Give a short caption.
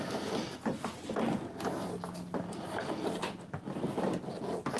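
Heavy twin-core cable being wound by hand back onto a plastic spool: the reel turning with irregular clicks and knocks as the cable rubs and drags on.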